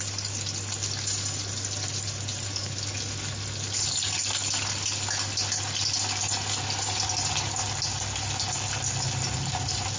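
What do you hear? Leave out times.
Mutton kola balls deep-frying in hot oil in a steel kadai.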